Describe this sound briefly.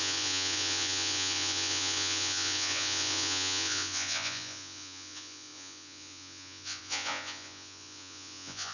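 Vibratory bowl feeders of a screw-packaging machine running. A steady low hum sits under a dense, hissing rattle of screws and small parts being shaken along the bowl tracks.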